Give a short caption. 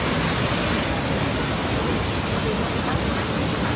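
Steady roar of Niagara's Horseshoe Falls: an even, low rumble of heavy falling water that holds at the same level throughout.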